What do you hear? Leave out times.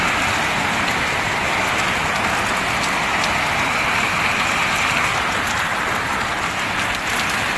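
Heavy rain pouring down onto the ground and surrounding surfaces, a steady dense hiss.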